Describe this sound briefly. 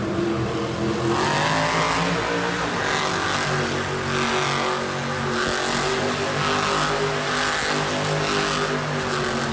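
Monster truck's supercharged V8 engine revving hard.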